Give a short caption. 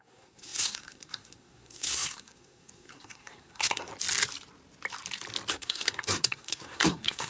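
Blue slime packed with small white foam beads being squeezed and pressed by hand, making dense crackling and crunching pops.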